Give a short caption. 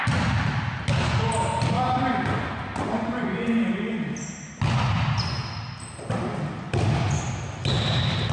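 A basketball dribbled on an indoor gym court in irregular bounces, each echoing in the large hall.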